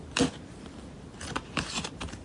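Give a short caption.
Glossy trading cards handled and shuffled by hand: scattered soft snaps and rustles of card sliding against card.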